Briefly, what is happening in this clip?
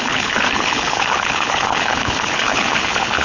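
Battered crappie pieces deep-frying in hot oil in an electric skillet: a steady sizzle full of small crackles.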